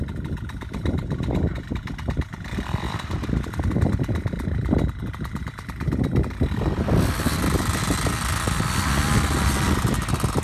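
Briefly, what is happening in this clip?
Paramotor engine and propeller running at low power under a gusty wind rumble on the microphone.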